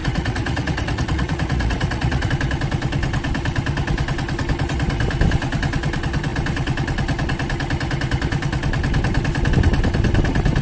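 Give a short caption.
Small outrigger fishing boat's engine running steadily with a fast, even firing beat.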